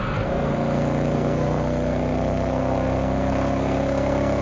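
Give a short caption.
The 1967 Bizzarrini 5300 Strada's Corvette V8 accelerating through the gears.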